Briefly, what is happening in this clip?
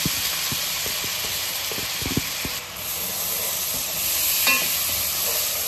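Chopped onions sizzling as they fry in hot oil and butter in a nonstick kadai, stirred with a spatula that knocks the pan now and then.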